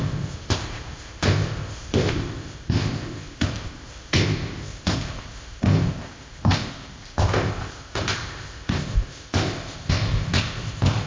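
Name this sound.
footsteps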